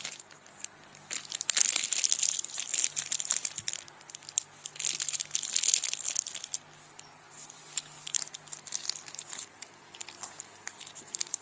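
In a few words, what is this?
plastic wrapper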